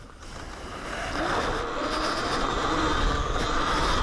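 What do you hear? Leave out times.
Talaria Sting R MX4 electric dirt bike riding on a dirt trail.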